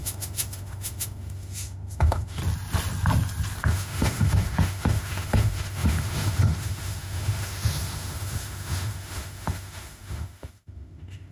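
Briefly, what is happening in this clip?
Kitchen knife chopping on a cutting board: a few light taps.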